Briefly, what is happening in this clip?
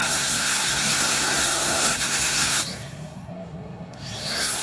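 Rotary tool (Dremel) spinning a reinforced cut-off disc and grinding into the metal plier jaw of a multitool: a high whine with a hiss, its pitch wavering as the disc is pushed into the cut.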